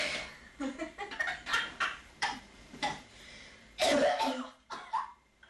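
A person crying in a string of irregular, breathy sobs and gasps.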